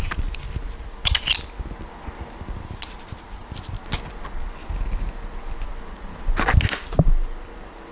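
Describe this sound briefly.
Close-up handling of a steel watch case as its caseback is taken off.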